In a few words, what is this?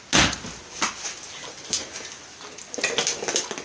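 bouncy ball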